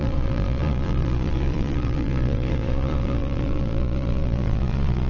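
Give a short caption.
Polaris RZR side-by-side engine running at a steady cruising speed, heard from its cab.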